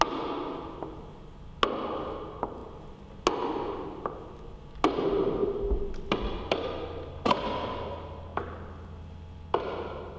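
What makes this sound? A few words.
cane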